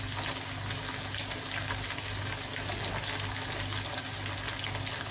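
Sliced onions frying in oil in a pan: a faint, steady sizzle with many small scattered crackles, over a low steady hum.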